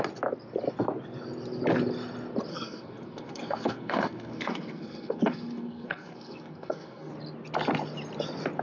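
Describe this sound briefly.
Irregular knocks and clatter of a mountain bike being moved over loose river rocks, with stones shifting and crunching underfoot.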